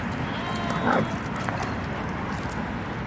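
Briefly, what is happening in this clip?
Two dogs, a deerhound puppy and a white dog, play-fighting.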